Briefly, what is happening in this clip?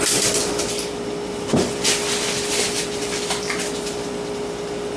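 Scattered light clicks and knocks of a cat batting a small toy ball around on a wooden floor and under a dishwasher.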